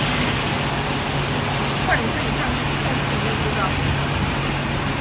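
Petrol pump dispensing fuel through the nozzle into a car's tank: a steady low hum over an even rushing noise.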